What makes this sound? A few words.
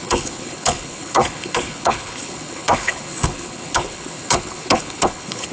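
hammering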